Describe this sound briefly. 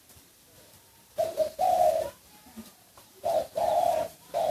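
Caged dove cooing in repeated phrases.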